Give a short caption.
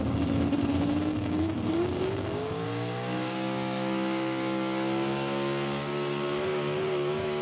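Pro Stock 4x4 pulling truck's big-block V8, a 510-cubic-inch engine on a single four-barrel carburetor, at full throttle while dragging a weight-transfer sled.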